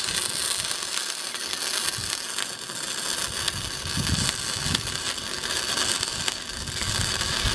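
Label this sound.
welder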